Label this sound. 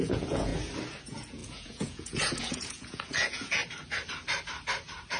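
dog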